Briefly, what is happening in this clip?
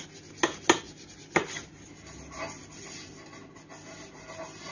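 A pastry brush rubbing butter over the inside of a round metal cake pan, a continuous scratchy brushing with a few sharp knocks of the pan and utensils.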